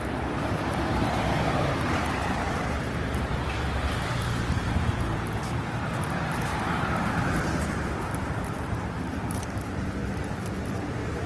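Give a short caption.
Steady road traffic on a busy city road: engines and tyres of vehicles passing.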